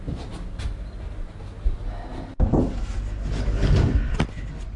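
Bumps, knocks and rubbing of a person clambering through a roof space over timber trusses and ceiling boards, with rumbling handling noise. The sound drops out abruptly about two and a half seconds in, after which the thumps are louder.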